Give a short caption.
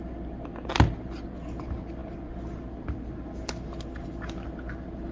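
Scattered clicks and taps of an e-reader being handled in and out of a clear plastic case.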